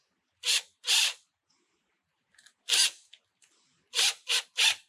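Cordless power driver run in short trigger bursts while driving screws along the truck-bed edge strip: two bursts about a second in, one near the middle, then four in quick succession near the end.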